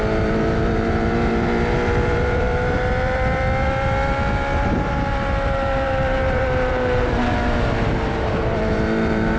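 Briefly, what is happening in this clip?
Suzuki GSX-R 600 SRAD's inline-four engine and exhaust.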